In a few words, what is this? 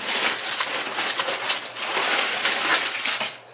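packing paper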